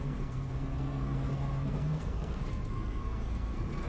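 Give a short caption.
Rally car driving on a dirt track, heard from inside the caged cabin: a loud low rumble of engine and running gear over rough ground.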